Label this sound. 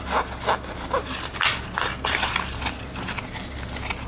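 trading cards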